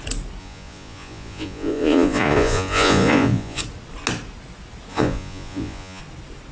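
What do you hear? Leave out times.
Clicks, knocks and rubbing from handling a Retekess V115 pocket radio as its telescopic antenna is pulled out and its buttons are pressed.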